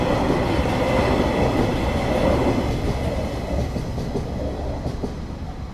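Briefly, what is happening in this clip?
Freight train of tank wagons passing over a level crossing.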